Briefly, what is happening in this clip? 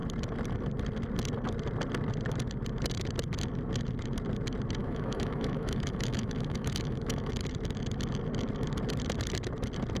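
Wind buffeting the microphone of a handlebar-mounted camera on a moving bicycle, a steady low rumble mixed with tyre noise on asphalt and constant small rattles from the mount.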